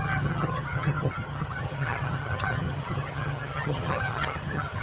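A large flock of geese honking, many calls overlapping into a continuous chorus, with a low rumble underneath.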